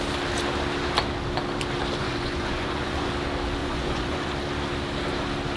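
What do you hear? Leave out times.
Steady hum of a boat's engine running.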